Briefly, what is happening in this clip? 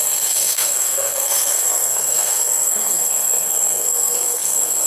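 Steady high-pitched drone of insects.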